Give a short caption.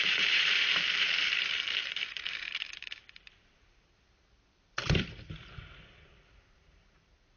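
Aerial fireworks bursting.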